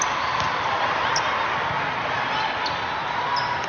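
Steady din of a large indoor sports hall: a murmur of many voices, with short high sneaker squeaks on the court and the slaps of a volleyball being hit during a rally.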